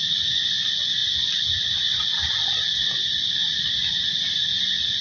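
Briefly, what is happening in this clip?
Steady chorus of insects: an even, high-pitched drone with a fainter lower band, never breaking, with a few faint clicks.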